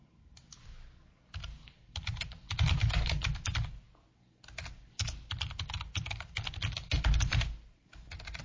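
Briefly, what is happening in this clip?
Computer keyboard typing.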